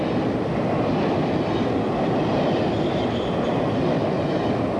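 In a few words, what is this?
passenger train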